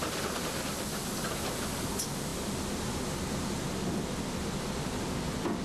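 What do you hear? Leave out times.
Car-factory production-line machinery: a steady hiss with a motor whine rising slowly in pitch.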